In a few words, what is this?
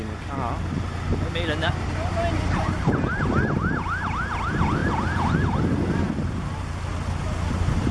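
police siren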